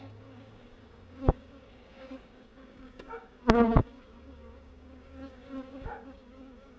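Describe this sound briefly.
Honeybees buzzing steadily around an opened hive, with a few sharp knocks breaking in.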